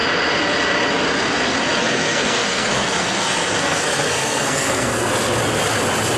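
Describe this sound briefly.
Boeing 747-400 freighter's four jet engines at approach power as it passes low overhead on final approach.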